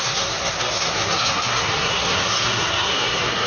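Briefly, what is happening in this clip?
Boeing 727-200's three Pratt & Whitney JT8D turbofan engines running.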